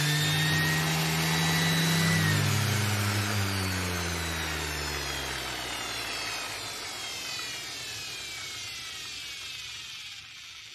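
Makita random orbit sander running freely at its top speed setting on a test run after a stator repair and new brushes, then switched off about two and a half seconds in and spinning down with a steadily falling whine that fades out near the end.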